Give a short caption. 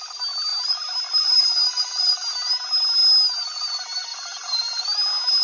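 Handheld trim router running with a high whine whose pitch drops and climbs back several times as the bit loads and unloads while routing letters into a wooden slab, over a steady noise of the bit cutting wood.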